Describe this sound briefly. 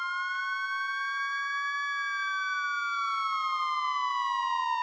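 Fire truck siren wailing.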